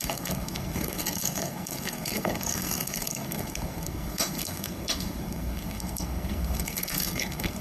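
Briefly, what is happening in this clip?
Snap-off utility-knife blade shaving flakes and curls off a bar of dry soap.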